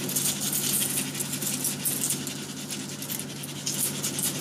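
Dry spice mix sprinkled by hand onto cauliflower steaks and parchment paper: a faint, fast scatter of tiny grains ticking down, over a low steady hum.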